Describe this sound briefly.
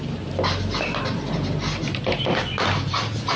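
Dry-erase marker writing on paper in short strokes, over a low steady hum.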